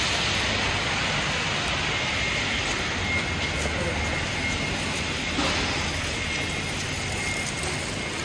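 City street traffic: a steady hiss with the low hum of a passing vehicle's engine, which swells in the middle and fades near the end.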